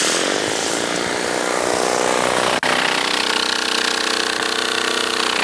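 Mosmatic Hurricane undercarriage cleaner spraying at 3,500 PSI and 4 gallons a minute through two number 3 nozzles, its water jets blasting against a foam board held a few inches above: a loud, steady spray hiss with a hum underneath. It starts suddenly a moment in and drops out for an instant about halfway.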